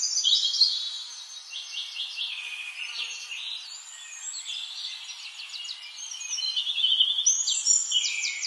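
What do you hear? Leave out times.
Forest songbirds singing.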